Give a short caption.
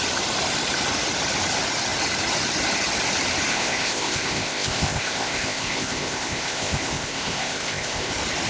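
Steady rushing of a large mountain waterfall and the white-water stream below it: a constant noise without pauses.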